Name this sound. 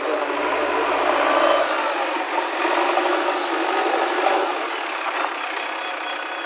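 backhoe loader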